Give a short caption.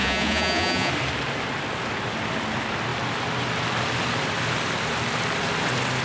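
Street traffic.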